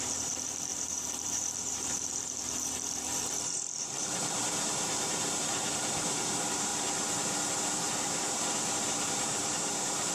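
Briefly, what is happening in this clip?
CNC vertical mill cutting aluminum with an end mill under flood coolant.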